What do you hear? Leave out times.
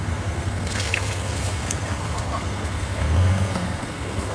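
Diesel engine of a wheel loader running close by, a low steady drone that drops out and comes back several times.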